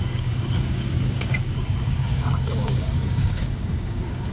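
Steady low drone inside a turboprop airliner's cabin, with faint passenger voices.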